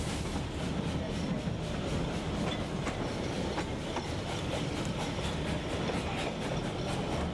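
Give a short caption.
Narrow-gauge steam train running, heard from a carriage window.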